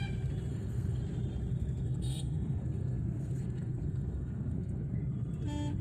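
Steady engine and road rumble inside a moving car's cabin, with short horn toots from the surrounding traffic: one right at the start, a brief high-pitched beep about two seconds in, and a short toot about five and a half seconds in.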